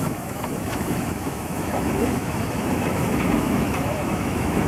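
Metre-gauge heritage train's wagons and coaches rolling slowly past, a steady low rumble of wheels on the rails that builds slightly, with a few light clicks in the first second.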